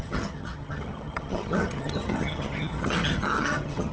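Two yellow Labrador retriever puppies play-fighting, making short growling and yipping sounds, loudest about three seconds in.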